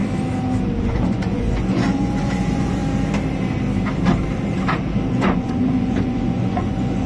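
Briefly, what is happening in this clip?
JCB 3DX backhoe loader heard from the operator's seat: its diesel engine runs steadily under hydraulic load, the note sagging briefly several times as the backhoe arm is worked. Sharp clanks and knocks come at irregular moments as the bucket digs into rocky soil.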